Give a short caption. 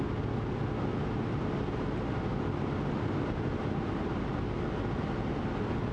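Steady low road and engine noise of a moving car, heard from inside the cabin.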